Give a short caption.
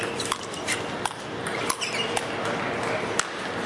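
Murmur of a crowd in a large hall, broken by sharp clicks and several brief, ringing pings.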